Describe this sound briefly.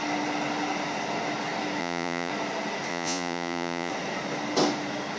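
Interior running noise of a JR Hokkaido 711 series electric multiple unit, heard from just behind the cab, easing off gradually as the train slows toward a station.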